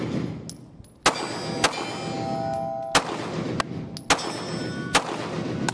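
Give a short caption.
Smith & Wesson Shield Plus pistol firing about eight shots at an irregular pace as the shooter moves between targets. Hit steel targets ring briefly after several of the shots.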